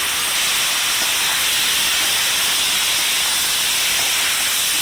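Boiled young jackfruit (echor) pieces sizzling in hot oil in a wok: a loud, steady frying hiss as the moisture from the boiled pieces hits the oil and turns to steam.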